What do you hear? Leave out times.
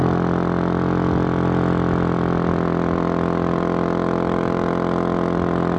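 2021 Husqvarna 701 Supermoto's single-cylinder engine through its Wings aftermarket exhaust, running steadily at road speed, heard from on the bike.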